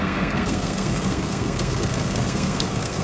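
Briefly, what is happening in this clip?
Sleet falling: a steady hiss dotted with many fine ticks of ice pellets striking surfaces, over a low steady hum.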